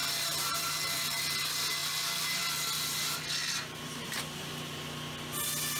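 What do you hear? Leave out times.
Sawmill saws cutting teak wood.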